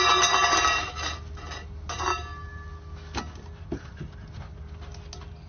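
Stainless steel dog bowl ringing and rattling on concrete after being dropped, dying away about a second in. A second clink with a short ring comes about two seconds in as the dog mouths the bowl and picks it up, followed by a few light knocks.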